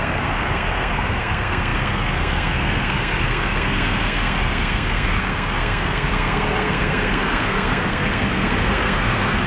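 Steady road traffic noise, a continuous wash of car engines and tyres, with a faint steady hum joining about six seconds in.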